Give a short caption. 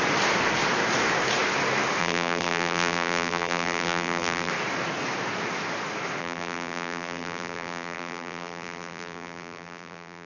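Audience applauding.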